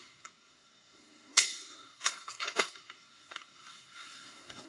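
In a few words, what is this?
knocks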